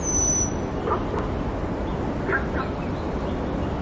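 Blue whistling thrush giving one thin, high-pitched whistled call, lasting under a second, near the start, over a steady low background rumble.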